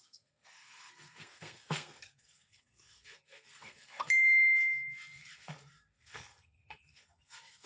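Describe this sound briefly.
Snap-off utility knife blade cutting through a styrofoam sheet in repeated strokes, a rasping scrape with short pauses between cuts.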